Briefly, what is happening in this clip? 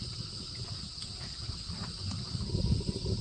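Insects chirring steadily in a continuous high drone.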